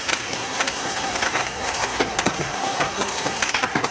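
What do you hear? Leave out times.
Burning house timbers crackling and popping in a dense, steady run over a roar of flames.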